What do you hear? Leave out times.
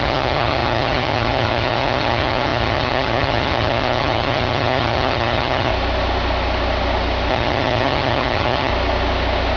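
Caterpillar C12 inline-six diesel engine running steadily at one speed on a test stand.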